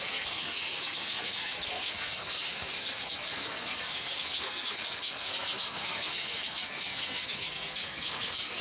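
A mangrove heron nesting colony: a steady din of many birds giving short, high, squealing calls over one another.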